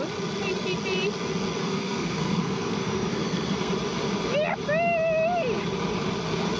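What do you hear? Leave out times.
Steady wind and tyre noise from a road bike coasting downhill, with a few short voice calls and snatches of speech over it.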